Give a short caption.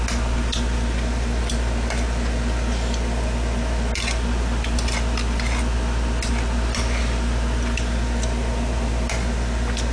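Metal spoon clinking and scraping on a ceramic plate while eating fried rice: scattered light clicks at an irregular pace, over a steady low hum.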